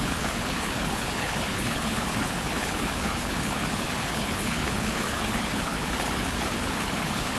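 Steady rainfall: an even hiss of falling rain with a few faint drop ticks.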